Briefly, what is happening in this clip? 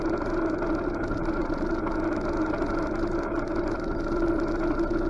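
Motorcycle engine running steadily at low speed, heard from a camera mounted on the bike.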